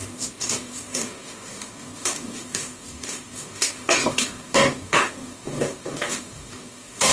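Light clicks, taps and rustles of a cardboard cream carton being handled over a glass mixing bowl, with one sharper click a little after six and a half seconds in.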